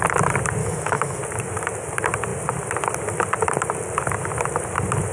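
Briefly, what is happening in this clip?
Light rain in the desert.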